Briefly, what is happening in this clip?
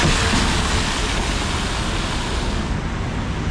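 Traffic on a wet city street: a steady hiss of tyres on rain-soaked road over a low rumble.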